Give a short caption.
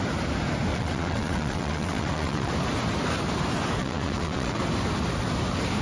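The Canisteo River in flood, fast muddy water rushing and churning in a steady, loud wash of noise.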